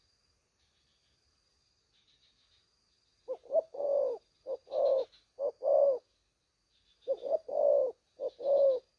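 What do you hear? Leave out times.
Spotted dove cooing.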